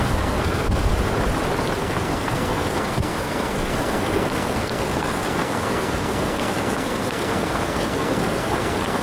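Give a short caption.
Steady rain sound, an even hiss.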